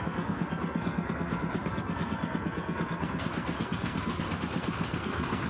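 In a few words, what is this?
boat engine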